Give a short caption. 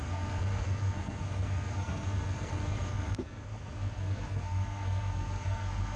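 A vehicle's engine runs steadily while it drives along a street, with road and wind noise.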